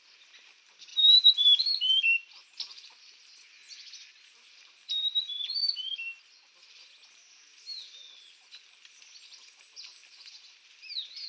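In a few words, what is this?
bird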